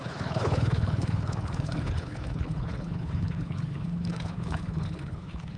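A motor vehicle engine running steadily nearby, loudest about half a second in, with light scattered clicks over it.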